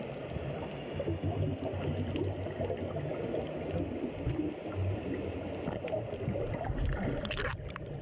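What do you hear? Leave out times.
Underwater noise picked up by a submerged camera: a steady low rumble and gurgling of water around the housing.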